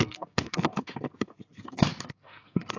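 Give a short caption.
Close handling noise: irregular rustling, scraping and knocks. These are consistent with the camera being moved and the kitten's bedding being handled close to the microphone.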